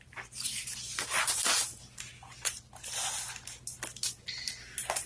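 A picture book's paper page being turned by hand: several short rustles and crinkles with a few light clicks.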